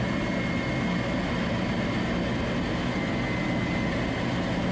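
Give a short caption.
Steady engine and wind noise of an aircraft in flight, heard from on board, with a thin high whine that wavers slightly in pitch over a low steady hum.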